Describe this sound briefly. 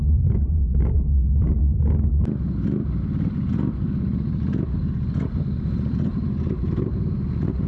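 ATV engine running as the quad wades through shallow swamp water, a steady deep drone with clatter.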